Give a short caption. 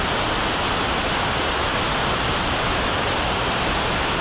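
Analog television static: the steady hiss of a TV tuned to a channel with no signal, even and unbroken.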